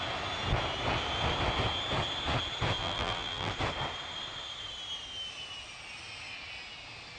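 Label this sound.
jet engine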